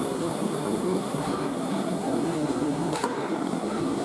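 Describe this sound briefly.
Class 360 Desiro electric train standing at the platform, its onboard equipment humming steadily as its sliding doors close.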